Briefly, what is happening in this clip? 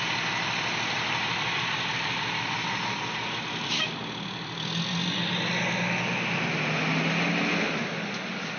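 Diesel fire-truck engines idling, with two stretches where the engine note rises and swells as a truck pulls off.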